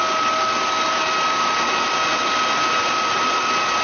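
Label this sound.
train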